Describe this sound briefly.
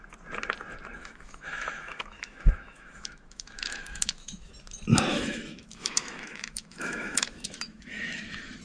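Metal climbing gear (carabiners, a sling and a tricam) clinking and jangling in short sharp clicks as it is handled and clipped.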